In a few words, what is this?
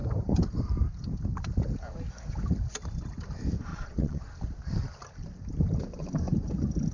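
wind and water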